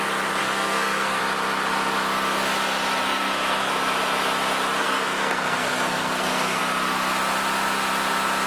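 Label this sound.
lawn tractor engine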